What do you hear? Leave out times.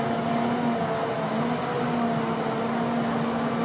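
Volvo FH16 log truck's 16-litre engine running steadily to drive the hydraulics of its loading crane as the grapple lifts logs. It gives a continuous mechanical hum whose pitch wavers and shifts slightly as the crane works.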